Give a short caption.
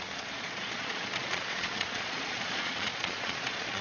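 HO-scale model freight cars rolling past on the track: a steady rattling hiss of small metal wheels on the rails, with fine rapid clicking.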